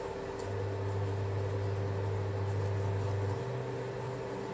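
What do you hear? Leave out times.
Induction cooktop running on low heat.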